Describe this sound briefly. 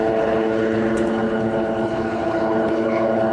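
A steady drone of several held tones sounding together, sustained without a break, with a few faint ticks over it.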